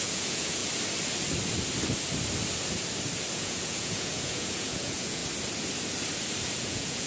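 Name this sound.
waterfall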